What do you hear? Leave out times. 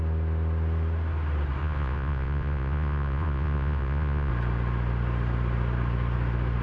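Subaru WRX STI's turbocharged flat-four engine and road noise heard from inside the cabin while driving.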